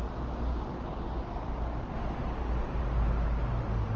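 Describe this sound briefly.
Road traffic rumble.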